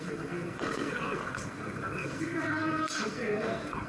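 Two sharp leather smacks of a baseball landing in fielders' gloves during a throw-around, about a second in and again near the three-second mark, the second louder.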